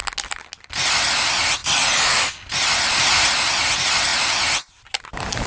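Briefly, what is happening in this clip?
Aerosol spray-paint can: a quick run of rattling clicks.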